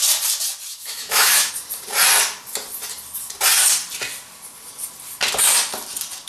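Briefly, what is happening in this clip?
Wooden knife handle being hand-sanded, rubbed back and forth on a sheet of sandpaper laid flat.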